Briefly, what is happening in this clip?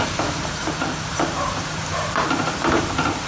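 Besan-coated peanut pakoda frying in hot oil in a non-stick wok, a steady sizzle.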